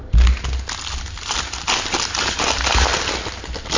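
Plastic trading card pack wrapper crinkling as it is handled and torn open, with a few knocks.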